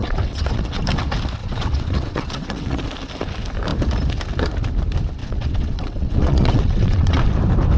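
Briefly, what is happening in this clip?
Wind buffeting the microphone on a downhill trail ride.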